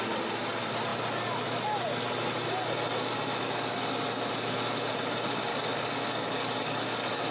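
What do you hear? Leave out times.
Tractor engine driving a PTO fodder chopper, running steadily while the cutter head chops green maize for silage. The pitch sags and recovers several times as fodder is fed in and the load comes on.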